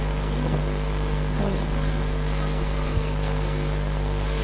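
Steady electrical mains hum and buzz from the stage microphone and PA system, with a faint knock about three seconds in.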